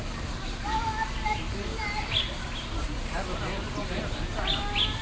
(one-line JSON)
{"title": "HutoushanPark - Child", "date": "2013-09-11 09:32:00", "description": "The elderly and children's play area in the park, Sony PCM D50 + Soundman OKM II", "latitude": "25.00", "longitude": "121.33", "altitude": "122", "timezone": "Asia/Taipei"}